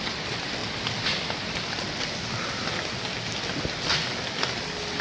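Steady hiss of background noise with a few faint clicks scattered through it.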